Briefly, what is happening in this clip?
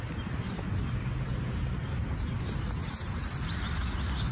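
Outdoor ambience.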